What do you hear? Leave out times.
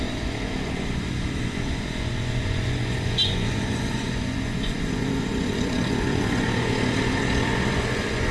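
Honda sport motorcycle's engine running on the move, its pitch rising and falling with the throttle, over a steady low rumble of wind on the microphone. A few sharp clicks break in now and then.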